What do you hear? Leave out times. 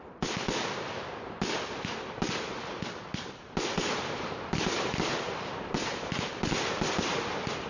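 Aerial fireworks display: shell bursts bang in rapid, irregular succession over continuous crackling.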